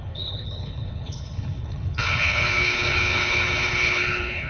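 Game buzzer sounding one long, steady blast of about two and a half seconds, starting about two seconds in.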